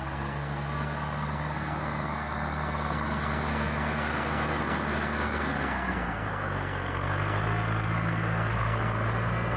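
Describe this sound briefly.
Kubota M6040 tractor's four-cylinder diesel engine running steadily under load while it drives a rear rotary tiller through wet rice-field soil.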